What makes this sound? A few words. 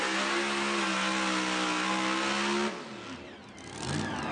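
truck engine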